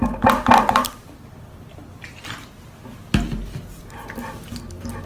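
Silicone spatula stirring clear glue and blue dye in a glass bowl, scraping and clinking against the glass, loudest about half a second in. A sudden knock about three seconds in.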